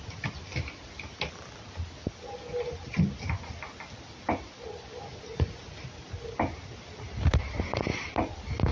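Irregular light clicks and taps, a few a second, growing denser and louder near the end.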